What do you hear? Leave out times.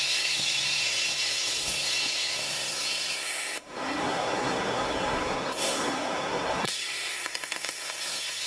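TIG welding arc on an aluminium frame.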